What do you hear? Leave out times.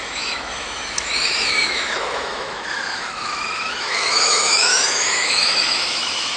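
Electric radio-controlled model car's motor and drivetrain whining as it is driven, the pitch rising and falling with each burst of throttle. It comes in three runs.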